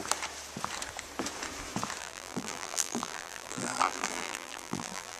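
Footsteps on a wooden plank boardwalk: faint, evenly spaced footfalls, about two a second, as the walker goes along the planks.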